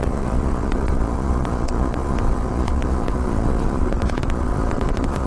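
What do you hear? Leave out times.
Motorcycle engine running steadily at highway speed, about 110 km/h, with heavy wind rumble and scattered clicks on the microphone.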